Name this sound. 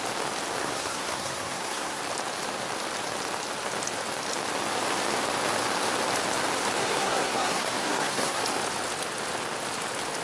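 rain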